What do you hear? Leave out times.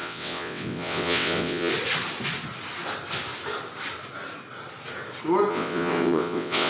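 Sumo wrestlers grappling in a practice bout: bodies slapping and bare feet scuffing and knocking on the clay ring.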